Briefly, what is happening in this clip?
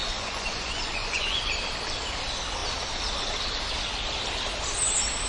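Rainforest ambience: many birds calling in scattered clusters of short high chirps and downward-sliding notes, over a steady background hiss.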